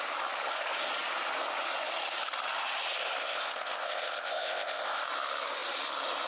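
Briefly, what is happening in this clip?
Radio-controlled scale model helicopter flying low, its rotor and engine making a steady, loud sound.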